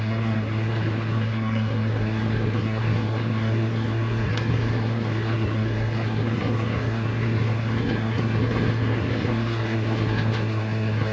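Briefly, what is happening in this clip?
Engine running steadily at an even speed.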